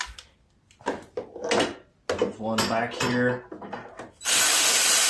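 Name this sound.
power tool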